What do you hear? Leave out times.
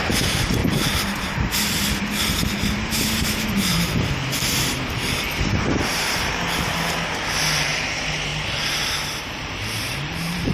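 Outdoor roadside noise.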